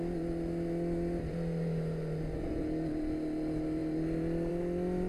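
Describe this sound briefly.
Loud turbocharged Suzuki Hayabusa inline-four motorcycle engine under way. It accelerates through the gears, its pitch climbing and falling back at each shift.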